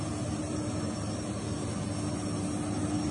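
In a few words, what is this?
truck engine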